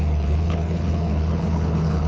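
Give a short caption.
Engine of an old GAZ lorry running at a slow crawl as the truck rolls onto a weighbridge, a low rumble that grows steadily louder as it draws close and stays strong as the cab passes.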